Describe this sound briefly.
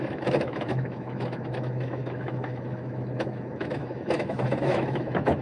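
Small fishing boat's machinery running with a steady hum while a crab pot is hauled up the side.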